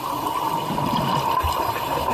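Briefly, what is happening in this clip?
Scuba diver breathing through a regulator underwater.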